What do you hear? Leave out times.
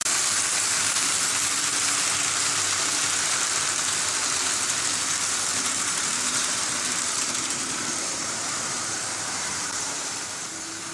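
Vintage Märklin H0 model trains running on metal M-track: a steady hiss and rattle of wheels on the stamped-steel rails, with a faint low hum from the locomotive motors.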